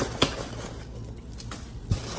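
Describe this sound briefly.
Hands rummaging through a cardboard box of packing peanuts and pulling at a plastic bag: rustling and crinkling with scattered light clicks and ticks.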